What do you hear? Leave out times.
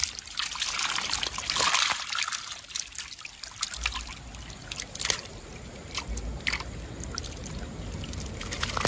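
Creek water trickling and splashing.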